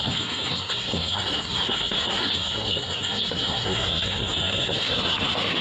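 Many five-day-old chicks peeping in a brooder box: a dense mass of short, high, overlapping peeps, growing louder near the end.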